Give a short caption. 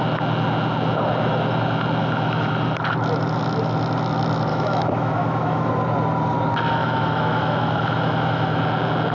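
Fire engine idling steadily, its engine note constant throughout, with scattered sharp clicks.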